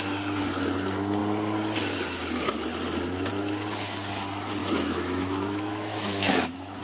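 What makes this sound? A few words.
lawn mower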